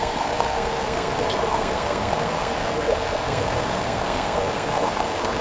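H0-scale model train rolling along the track: a steady rolling noise with small crackles, and a sharp click at the start and another near the end.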